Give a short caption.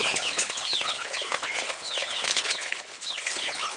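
A flock of kienyeji chickens and pigeons calling: a dense run of short, high chirps and clucks.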